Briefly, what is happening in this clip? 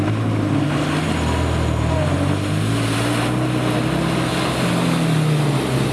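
Subaru Impreza's flat-four engine revving under load as the car ploughs through mud and deep puddles, its pitch rising and falling with the throttle, over the splash and spray of muddy water against the car.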